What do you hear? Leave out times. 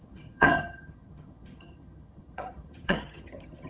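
Glass clinking and knocking as a glass mixing bowl and glass mason jars are handled and set against each other on a countertop: several separate sharp clinks.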